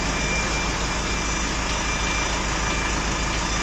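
An engine idling steadily: an even low drone with a faint high whine over it.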